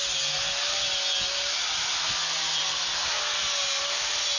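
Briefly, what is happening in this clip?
Electric angle grinder running an abrasive disc against the rusty metal parts of an antique egg scale: a steady motor whine over a harsh rasping scrape.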